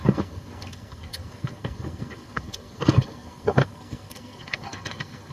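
Handling noise from an amplifier cabinet being closed up: scattered light clicks and a few knocks as the front panel and wiring are fitted into the case, the two firmest knocks a little past halfway.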